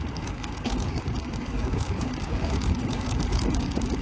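Wind rushing over a handlebar-mounted camera's microphone, with road rumble and frequent small rattles from a bicycle being ridden along a paved street.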